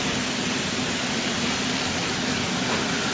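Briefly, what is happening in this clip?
Steady machine hum of a running rubber hose extrusion and haul-off line, with a steady low drone under an even whir.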